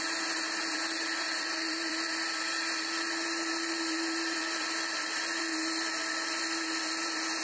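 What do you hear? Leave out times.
Router spinning at full speed and milling finger-joint slots into a wooden board: a steady motor hum under a dense rushing noise of the bit cutting and throwing chips.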